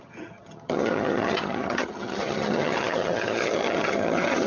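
Skateboard wheels rolling over rough asphalt. The rolling starts suddenly about a second in and carries on as a steady loud grind, with a couple of sharp clicks from the board.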